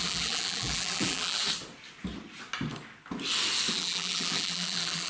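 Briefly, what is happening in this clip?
Clockwork wind-up motor of a small plastic toy road roller whirring steadily as it drives along.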